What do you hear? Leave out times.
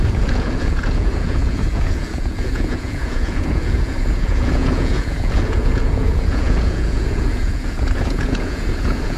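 Mountain bike riding down a dirt trail: wind buffets the camera microphone over the steady noise of tyres on dirt. Frequent short rattles and knocks come from the bike over bumps.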